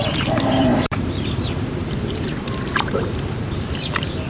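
Snail shells clicking faintly as hands work them in a woven bamboo basket sieve standing in shallow water, with light water sounds over a low steady outdoor rumble.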